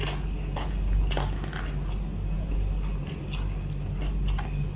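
Close-up eating sounds: chewing, with small scattered clicks and crackles as fingers pick food from a plastic takeout tray, over a steady low hum.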